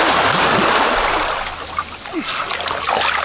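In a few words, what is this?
water splash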